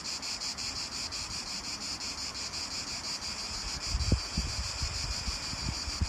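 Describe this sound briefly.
A steady, high-pitched chorus of summer insects, pulsing rapidly.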